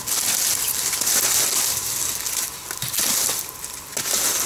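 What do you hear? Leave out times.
Wood campfire crackling and popping as its burning logs and embers are raked and pushed with two wooden sticks, spreading it out into a long fire. Irregular sharp cracks, knocks and scrapes of wood on wood over a steady hiss.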